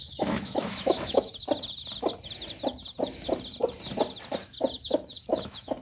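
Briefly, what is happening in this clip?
A brood of newly hatched chicks peeping continuously in high, falling notes.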